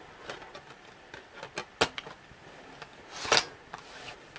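Small plastic clicks as a CD is pressed onto the spindle of a laptop's optical drive tray. About three and a half seconds in comes a short, louder slide and click as the tray is pushed shut.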